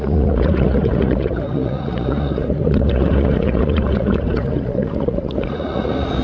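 A scuba diver's exhaled breath bubbling out of the regulator, heard underwater as a low bubbling rumble with small clicks, in two long bursts about half a second in and about two and a half seconds in.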